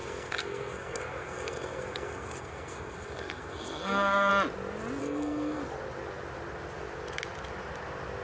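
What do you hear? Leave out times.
Scottish Highland cattle mooing.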